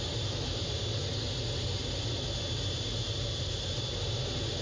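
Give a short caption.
Jet fighter engine and airflow noise heard from inside the cockpit in flight: a steady deep rumble with a thin high whine held throughout.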